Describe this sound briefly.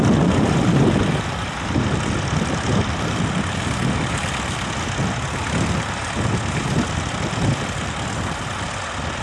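Vintage tractor engines running steadily under load as they pull ploughs across the field.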